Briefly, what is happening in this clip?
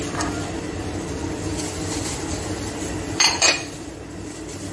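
Small bowls knocking against a steel pan as chopped herbs and onion are tipped in.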